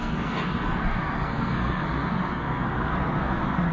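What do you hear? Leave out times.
Steady hum of distant city traffic heard from high up through an open window.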